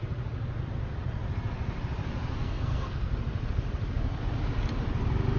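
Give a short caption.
Honda Forza 350 scooter on the move: its single-cylinder engine running under a dense rush of riding wind on the microphone, the engine note swelling louder in several stretches.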